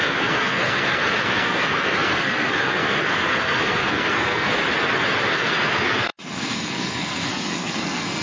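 Steady rushing of a muddy floodwater torrent. It cuts off abruptly about six and a half seconds in, and a slightly quieter rush of floodwater pouring over a weir follows.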